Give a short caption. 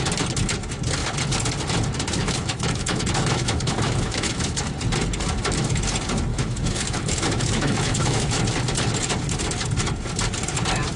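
Heavy rain pelting the car's windshield and roof, heard from inside the moving vehicle as a dense, steady patter of countless drops over low road noise.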